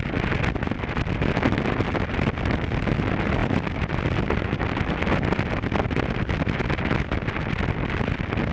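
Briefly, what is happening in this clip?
Wind rushing over the microphone of a camera on a moving motorcycle, over the motorcycle's engine and road noise.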